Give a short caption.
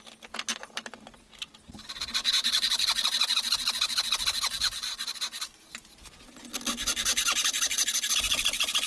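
Wooden frame saw cutting by hand through a wooden block, in quick rhythmic back-and-forth rasping strokes. The sawing stops briefly several times and starts again.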